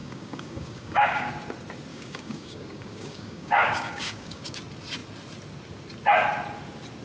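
An animal barking: three single barks about two and a half seconds apart, each with a sharp start and a short fading tail.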